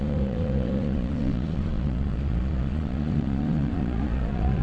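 Hidromek 220 LC excavator's diesel engine running steadily under load, heard from inside the cab, as the hydraulics dig and lift a bucket of earth. A faint whine rises in pitch near the end.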